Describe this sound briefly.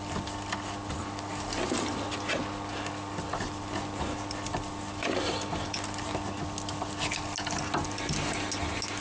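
Hand threading die in a die stock being turned on a 3/8-inch stud of tough EN16T steel held in a bench vise, giving irregular metal clicks, knocks and scrapes as the die cuts and the handles are reset. A steady low hum runs underneath.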